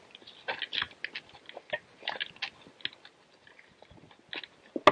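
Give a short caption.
Footsteps crunching and rustling through dry leaf litter and twigs on a woodland floor, in an irregular walking rhythm.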